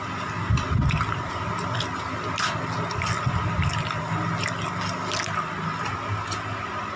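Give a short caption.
A man chewing a mouthful of rice and fish, eaten by hand, with wet mouth smacks and many small sharp clicks, over a faint steady hum.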